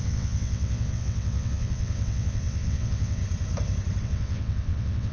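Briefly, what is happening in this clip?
CFmoto ATV engine running steadily at idle close by, a low hum with a fast, even pulse, while it winches a car out of the mud.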